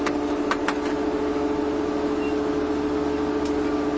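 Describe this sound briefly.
Steady machine hum with two constant tones and a low rumble, with a few faint light clicks scattered through it.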